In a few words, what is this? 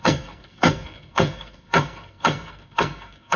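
hammer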